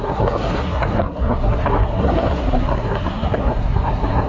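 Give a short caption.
A motor running steadily underneath, with wind buffeting the microphone and small rattles over it.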